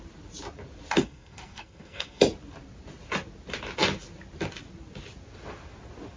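Picture cards being set down one at a time on a cloth mat: a string of faint, soft taps and rustles, roughly one a second, at uneven intervals.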